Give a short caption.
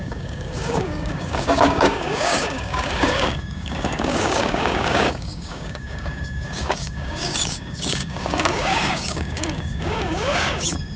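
Traxxas TRX-4 Sport RC rock crawler's brushed electric motor and geared drivetrain whining in repeated short bursts of throttle as the truck crawls over rocks.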